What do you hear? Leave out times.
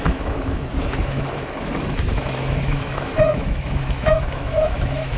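Wind buffeting a helmet camera's microphone as a mountain bike runs down a dirt trail, with tyre rumble and knocks and rattles from the bike over the bumps.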